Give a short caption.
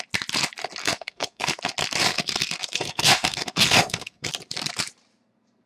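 Wrapper of a 2012-13 Panini Rookie Anthology hockey card pack being torn open and crinkled in the hands.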